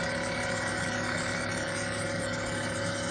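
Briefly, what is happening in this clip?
WLCNC-500 CNC bridge saw's diamond blade cutting a granite slab under a water spray, with the steady running of the spindle motor and the grinding of the cut.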